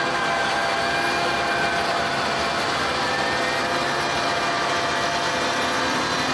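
Caterpillar 966M wheel loader's diesel engine working hard as the loader pushes into a heap of chopped maize silage. It is a steady engine and cooling-fan noise with a faint whine that drifts slightly in pitch.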